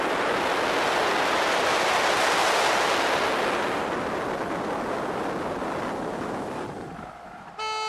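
Wind and road noise from a Tesla Roadster driven hard through a cone course, heard from inside the car; it swells to a peak about two and a half seconds in and dies away near the end. Then a single short horn-like toot, under half a second long.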